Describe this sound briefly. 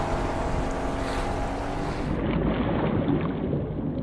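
A steady droning hum over rushing water noise.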